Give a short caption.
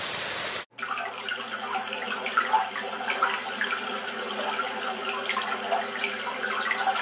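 Rushing stream.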